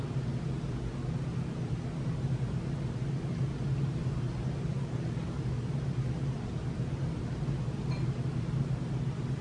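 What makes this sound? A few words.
background hum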